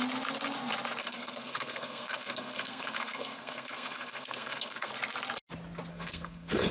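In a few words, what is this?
slime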